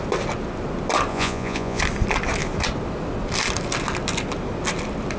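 Scattered light clicks and rattles of small parts handled by hand, as someone sorts through a kit of spare fuses.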